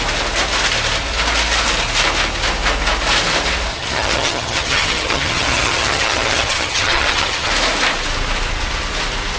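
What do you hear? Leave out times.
Dense rustling and crackling of many paper sheets being thrown, flapping and landing, a thick continuous patter.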